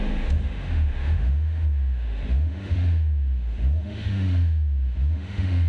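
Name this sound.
car exhaust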